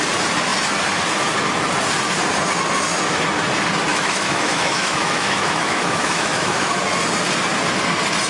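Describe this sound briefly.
High-tensile steel slitting line running: a steady mechanical noise with a constant hum under it as steel strip feeds through the rotary slitting knives and winds onto the recoiler.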